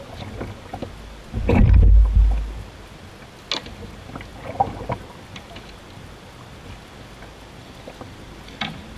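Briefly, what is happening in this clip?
Canoe being poled through a shallow riffle: steady rushing of the river around the hull, with scattered clicks and knocks from the pole striking the gravel bed and the boat.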